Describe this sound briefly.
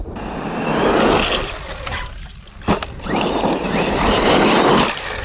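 Traxxas E-Revo 2.0 electric RC monster truck driving hard on loose gravel: a rough noise of tyres churning and spraying stones that swells and fades in surges.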